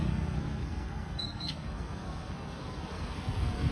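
Roadside traffic noise: a steady low rumble of motorbikes and cars on the street, with a brief high squeak about one and a half seconds in.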